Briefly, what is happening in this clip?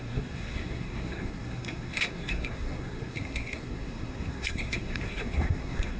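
Via ferrata gear clinking: carabiners and lanyards knocking against a steel cable and iron ladder rungs as a climber moves along, about a dozen irregular metallic clicks.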